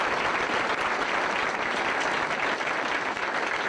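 An audience applauding, a dense, steady patter of many hands clapping.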